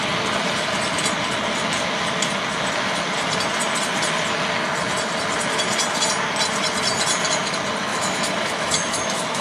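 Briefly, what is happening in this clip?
Handheld propane torch burning with a steady rushing hiss while a stainless exhaust tube is held in the flame.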